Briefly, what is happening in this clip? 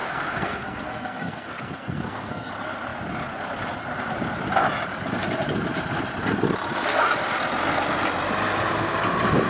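Kubota M6040SU tractor's diesel engine running steadily under load as it pulls a disc plough through the soil.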